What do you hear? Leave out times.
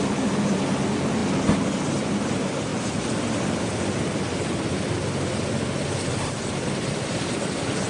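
CH-53E Super Stallion heavy-lift helicopter's rotors and three turboshaft engines running steadily as it hovers and flies off with a cargo load slung beneath it.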